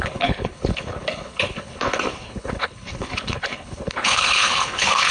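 Hammer knocking and clattering on a gutted DirecTV satellite receiver, its circuit board and metal chassis, on a concrete floor: a run of light taps and clicks, then a harsher crunching stretch in the last two seconds with one loud strike.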